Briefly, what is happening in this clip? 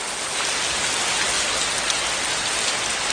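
Steady rain falling, a dense hiss of many drops with scattered sharper drop hits.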